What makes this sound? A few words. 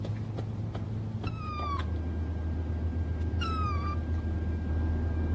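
kitten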